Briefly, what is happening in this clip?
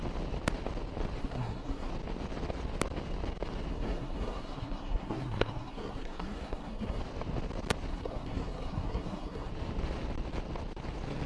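Steady wind rush buffeting the microphone while a 2009 Harley-Davidson Sportster 1200 Low cruises at highway speed in gusty wind, with engine and road noise underneath. A few faint sharp ticks are scattered through it.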